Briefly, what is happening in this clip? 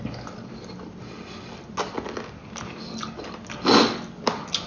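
A person eating a mouthful of rice and viand.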